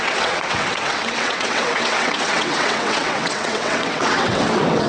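An audience applauding, a dense steady clapping with individual claps standing out.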